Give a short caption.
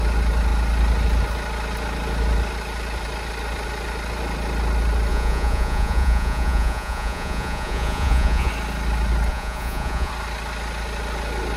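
An engine idling steadily, its hum holding an even pitch.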